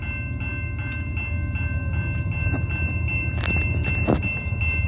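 Railway level-crossing warning bell ringing steadily, about two and a half strokes a second, over a low rumble. Two sharp clanks come about three and a half and four seconds in, as the crossing gate arms start down.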